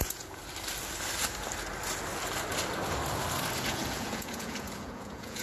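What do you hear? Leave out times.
Footsteps pushing through dense undergrowth: leaves and dry stems rustling and brushing against clothing.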